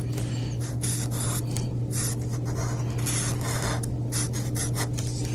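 Sharpie fine-point marker drawing on paper: a run of short, irregular strokes of the felt tip, over a steady low hum.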